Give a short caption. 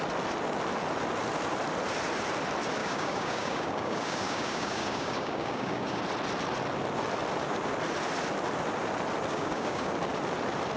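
Steady wind noise on the microphone of a camera riding on a moving motorbike.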